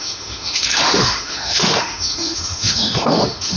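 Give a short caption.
Plastic packaging and a cardboard box rustling as a pressure washer's spray gun and hose are lifted out and handled: a string of short swishes with a few small clicks.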